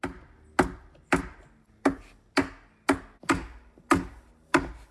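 Chona (Japanese adze) hewing a timber beam: about ten sharp chopping blows into the wood, a little over two a second, each with a short ring.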